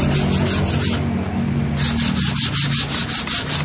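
Sandpaper rubbed by hand over the wooden frame of a cabinet door, in quick back-and-forth scratching strokes about six a second, pausing briefly about a second in before starting again.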